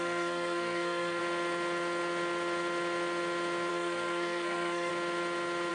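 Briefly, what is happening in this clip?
TOS Svitavy F2T-80 double-sided planer started up and running with no wood fed.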